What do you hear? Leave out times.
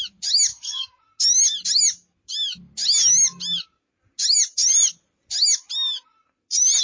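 Bird-lure recording of sogon (sunbird) calls.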